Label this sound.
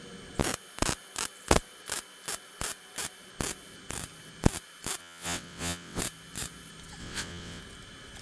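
MIG welder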